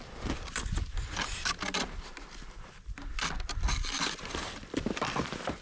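Irregular crunching and crackling steps in hard, crusted snow, with some louder crunches about three seconds in.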